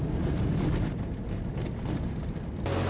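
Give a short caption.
Low rumble of a ute driving, heard from inside the cab.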